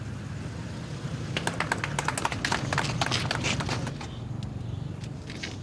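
A small seated audience clapping, starting about one and a half seconds in and dying away about four seconds in, over a steady low hum.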